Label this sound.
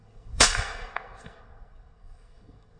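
rifle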